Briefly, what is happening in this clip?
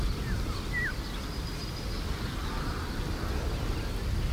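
Outdoor field ambience: a steady low rumble of wind buffeting the microphone.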